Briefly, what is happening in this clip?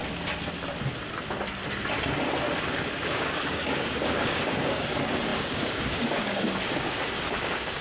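A heavy earthmoving machine's diesel engine running while loose stone tumbles and rattles, with many sharp knocks of rock on rock.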